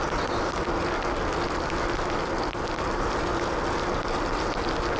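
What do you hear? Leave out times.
Bicycle tyres hissing along rain-soaked asphalt as the 1997 Giant Iguana is ridden, with wind rushing over the microphone. A faint steady hum runs underneath, and scattered small clicks and ticks come from the bike.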